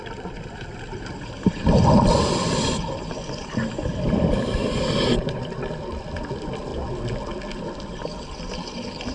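Underwater scuba sound: a diver's regulator exhaling, two gurgling bursts of bubbles about one and a half seconds in and again about four and a half seconds in, over a steady low underwater rumble.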